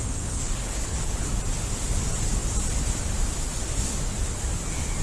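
Wind rushing over the microphone of a camera worn by a speedflying pilot in flight: a steady, buffeting wind noise with a heavy low rumble and a high hiss.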